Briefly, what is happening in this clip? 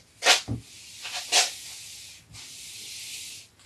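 Felt-tip marker rubbing across a whiteboard: a few short scratchy strokes.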